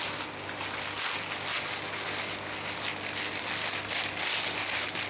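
Clear plastic wrapping around a pair of new cricket batting gloves crinkling and rustling in irregular bursts as the gloves are pulled out of their drawstring bag, with the loudest crackles about a second in and again about four seconds in.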